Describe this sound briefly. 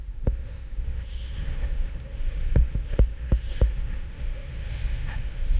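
Snowboard riding down a chopped-up ski run: the board's edge scraping over the snow in swells that come and go with each turn, with a low wind rumble on the camera's microphone.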